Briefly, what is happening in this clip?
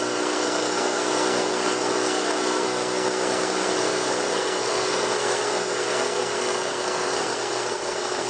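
Vehicle cruising at a steady speed.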